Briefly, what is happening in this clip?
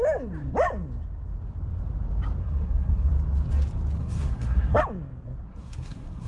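A dog barking in short, high yelps.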